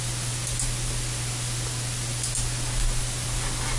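A few faint computer mouse clicks, scattered through the seconds, over a steady low electrical hum.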